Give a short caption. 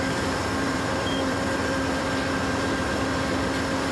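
Covered hopper cars of a freight train rolling past on the rails: a steady, loud wheel-on-rail noise with a few faint steady tones running through it and a handful of brief clicks.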